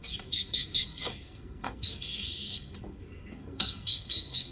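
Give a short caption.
Alexandrine parakeet calling: a run of short, sharp repeated calls.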